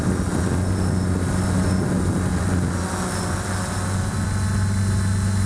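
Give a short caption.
Electric motors and propellers of a multirotor drone, heard through its onboard camera: a steady whine whose pitch wavers with the throttle.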